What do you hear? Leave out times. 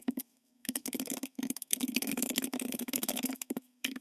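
Typing on a computer keyboard: quick runs of key clicks broken by short pauses.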